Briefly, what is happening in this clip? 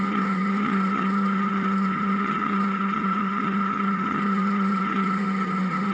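Tricopter's three electric motors and propellers buzzing steadily in flight, heard up close from the onboard camera, with small shifts in pitch as the throttle changes.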